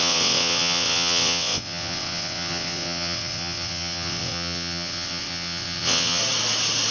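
Oxy-fuel gas cutting torch running with a loud, steady hiss as its flame pierces and cuts holes in a steel plate. A sharp click comes about two seconds in, and the hiss changes tone until about six seconds in.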